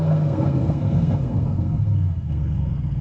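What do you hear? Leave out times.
Jeep Wrangler Rubicon 392's 6.4-litre HEMI V8 heard through a straight-piped exhaust with an X-pipe, dumped before the rear axle.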